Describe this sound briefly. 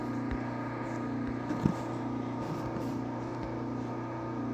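A steady low mechanical hum, with several pitches layered together and a faint regular throb, from a motor or engine running without a break; a few faint clicks sound over it.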